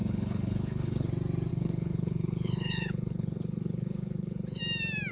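A small engine running steadily at one speed, with a fast even pulse. Over it, a kitten meows twice, about two seconds apart: two falling cries, the second one longer and louder.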